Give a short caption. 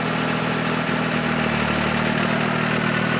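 John Deere 350B crawler dozer's engine running steadily as the machine is driven.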